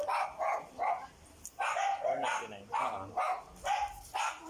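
A dog barking over and over, short barks at about three a second.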